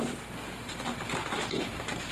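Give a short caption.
Large glossy paper poster rustling and crackling irregularly as it is handled and folded back up.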